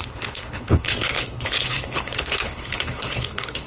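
Packaging of a box of gel nail tips being handled and opened: crinkling and rustling with many small, irregular clicks.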